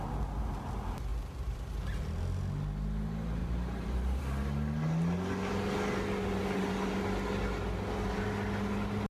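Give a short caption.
Mitsubishi 4M40 2.8-litre four-cylinder turbo diesel heard from inside the cab while driving.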